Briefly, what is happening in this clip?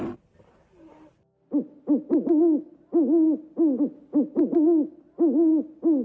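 Rhinoceros calls: a few short rough grunts and one drawn-out moaning call.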